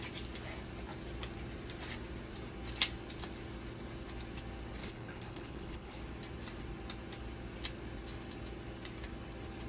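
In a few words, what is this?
hands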